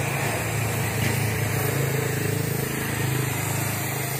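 A steady low mechanical hum, like a motor or engine running, with no sudden sounds; it eases off slightly toward the end.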